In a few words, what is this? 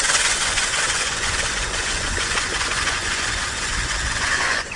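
ice auger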